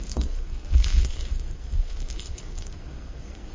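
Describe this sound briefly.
Close-miked chewing of a mouthful of bibimbap (rice with seasoned vegetables): wet mouth clicks and crunches coming thick and fast.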